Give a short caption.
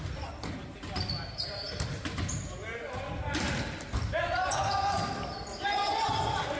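Volleyball rally in a gymnasium: several sharp slaps of the ball being hit and striking the hard floor, with players shouting calls, all echoing in the large hall.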